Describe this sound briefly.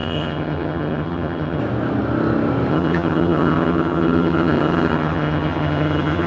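Steady motor-vehicle traffic noise.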